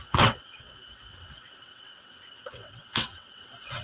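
Two sharp mechanical clicks from a FEED 63 A two-pole automatic transfer switch as its changeover mechanism is operated by hand, the breakers snapping over about half a second in and again a little after three seconds in.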